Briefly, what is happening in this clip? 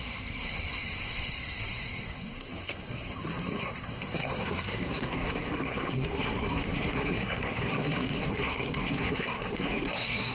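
Scuba regulator breathing heard underwater: long stretches of exhaled bubbles rumbling and gurgling, alternating with shorter hissing inhales through the regulator that carry a faint whistle, about three breaths in all.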